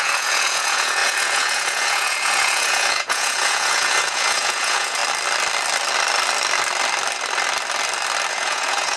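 3D-printed plastic clockwork motor running down under its wound spring, its gear train making a steady, dense whirr that starts abruptly as it is released. One sharp click about two and a half seconds in, and the whirr eases slightly near the end.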